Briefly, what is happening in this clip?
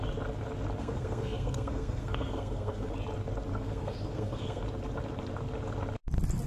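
Pasta water at a rolling boil in a stainless steel pot, bubbling steadily.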